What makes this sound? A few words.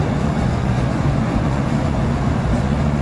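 machine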